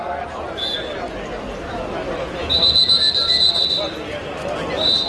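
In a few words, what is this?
siren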